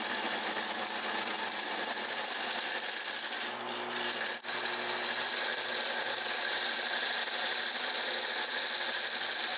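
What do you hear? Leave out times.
Wood lathe running with a parting tool cutting into a spinning segmented wooden bowl: a steady hiss of the cut over the motor's hum.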